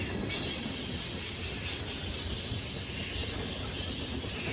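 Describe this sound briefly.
Freight train tank cars rolling steadily past close by: a continuous rumble of steel wheels on the rails, with a high-pitched wheel noise above it.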